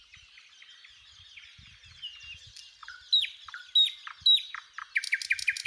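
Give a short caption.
Several small birds chirping and calling, short whistled notes and sliding chirps.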